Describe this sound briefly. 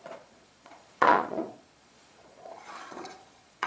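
Metal tin clanking and scraping on a wooden workbench as its lid is pried off and set down: a handful of sharp metallic knocks with scraping between them.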